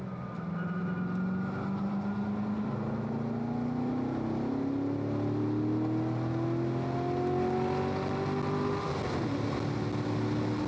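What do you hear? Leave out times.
Chevrolet V8 on a race track, heard from inside the car.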